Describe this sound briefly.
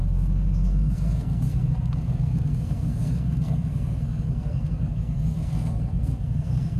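TVR's V8 engine burbling at low speed, heard from the open-topped cockpit.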